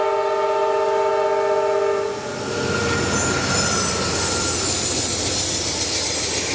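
A horn sounds a chord of several steady tones for about three seconds, then gives way to a loud, steady noise that stops abruptly at the end.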